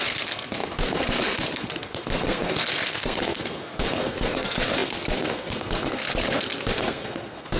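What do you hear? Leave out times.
Fireworks barrage: shells launched from street level and bursting overhead.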